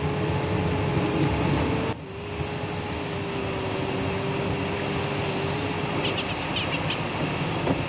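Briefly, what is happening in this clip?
Steady road and engine noise heard inside a car travelling on a highway.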